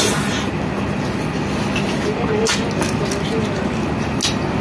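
Eating sounds of a man chewing a mouthful of leafy greens and rice, close to the microphone, with two sharp clicks, one a little past halfway and one near the end.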